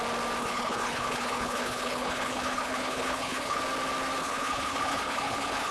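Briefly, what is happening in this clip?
Motorcycle engine at a steady cruise.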